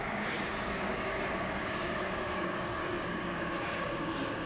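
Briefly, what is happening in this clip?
Elizabeth line Class 345 train running through the station tunnel behind the platform screen doors.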